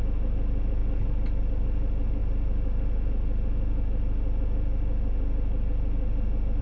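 Peugeot Boxer camper van's engine running steadily, a low even hum heard from inside the cab.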